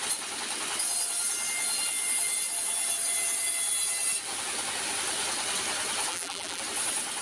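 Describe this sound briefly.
Diesel-driven sawmill resaw running and ripping planks, a loud continuous machine noise.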